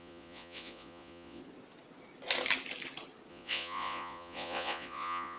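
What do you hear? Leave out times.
Hands handling a plastic modular switch plate and switch modules in clear plastic packets: crinkling of the packets, with sharp clicks and knocks of plastic against a hard floor.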